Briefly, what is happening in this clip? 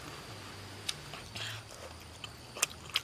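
A person eating close to the microphone: crisp bites of raw cucumber and chewing of roasted chicken thigh, with irregular sharp crunches and mouth smacks.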